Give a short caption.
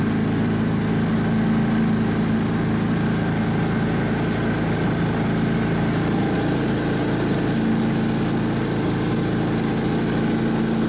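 Karakat all-terrain vehicle's engine idling steadily, heard from on board.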